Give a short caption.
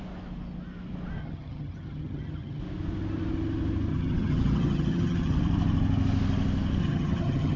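A four-wheel drive drives past on the beach sand.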